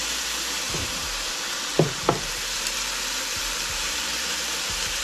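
Eggplant and minced pork frying in a pan with a steady sizzle; two sharp knocks close together about two seconds in, with a lighter one about a second in.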